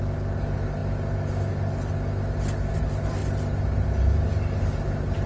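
Steady low mechanical hum holding several constant tones, with a few faint light clicks about halfway through.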